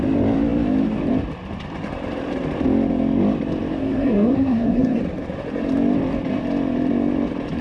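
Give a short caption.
Husqvarna TE300i two-stroke single-cylinder enduro motorcycle being ridden on a muddy trail. Its engine pitch rises and falls as the throttle is opened and closed.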